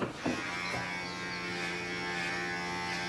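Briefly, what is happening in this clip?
Electric hair clippers buzzing steadily as they cut a man's short hair.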